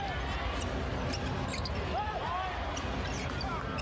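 Basketball bouncing on a hardwood court during live play, over steady arena crowd noise, with a few brief squeaks about two seconds in.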